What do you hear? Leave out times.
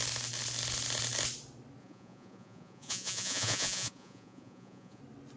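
Wire-feed welder arc crackling and sizzling in a series of short welds.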